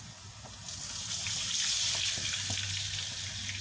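Water poured into a hot wok of sautéed aromatics in oil, hissing and sizzling as it hits the hot pan. The sizzle swells about a second in, then settles to a steadier bubbling hiss.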